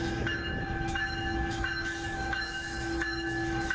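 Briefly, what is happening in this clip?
NJ Transit electric train moving through a station with its multi-note horn.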